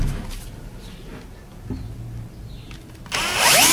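Mostly quiet, with a few faint handling sounds, until about three seconds in, when a cordless drill spins up with a rising whine and then runs steadily, drilling into a plywood panel.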